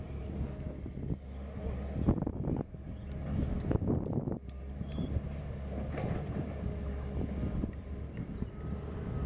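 Heavy construction machinery running: a steady diesel engine hum with irregular metallic clanks and knocks, and one short high-pitched beep about five seconds in.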